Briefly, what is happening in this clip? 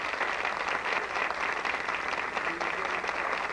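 Live concert audience applauding steadily.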